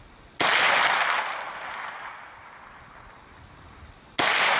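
Two shots from an AR-9 9mm carbine, about four seconds apart. Each is a sharp crack that trails off over a second or so.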